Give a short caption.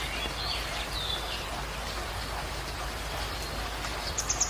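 Birdsong over a steady background hiss.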